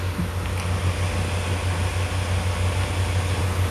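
Steady low hum with an even hiss throughout, like a running fan or air conditioner.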